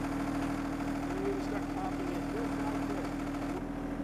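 John Deere 1025R compact tractor's three-cylinder diesel engine running with a steady, unchanging hum.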